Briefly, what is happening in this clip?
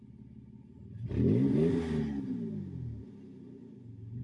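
Lifted SUV's engine winding down to an idle.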